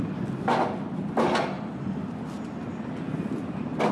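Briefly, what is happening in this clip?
Heavy timber boards knocking and clunking as they are handled and set in place.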